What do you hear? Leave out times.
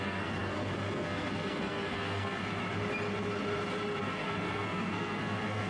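Freight train of covered hopper wagons behind a Class 66 diesel rolling past close by: a steady, continuous noise of steel wheels running on the rails, with faint high tones held over it.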